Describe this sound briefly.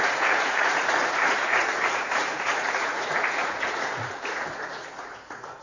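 Audience applauding.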